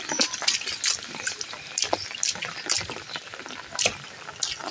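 Bare feet slapping and splashing in shallow rainwater on concrete, in irregular steps, with rain falling. A short falling vocal sound comes near the end.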